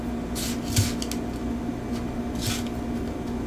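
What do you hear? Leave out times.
Crushed Hot Cheetos crumbs crunching and rustling under fingertips as a battered pickle is pressed and rolled in them. The crackles are scattered and uneven, with a few sharper ones standing out.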